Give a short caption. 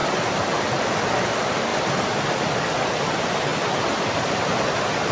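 Shallow rocky stream rushing over stones in small rapids: a steady, even rush of water.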